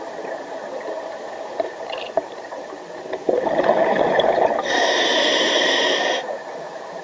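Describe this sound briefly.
Scuba regulator breathing heard underwater: a slow, regular cycle of breaths, each a hissing draw through the demand valve and a bubbling exhalation.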